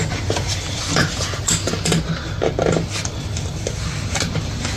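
Pliers working a small hose clamp off the coolant hose at the oil cooler: a few separate small metal clicks and taps, over a faint steady hum.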